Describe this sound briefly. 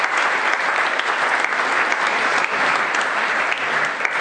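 Congregation applauding.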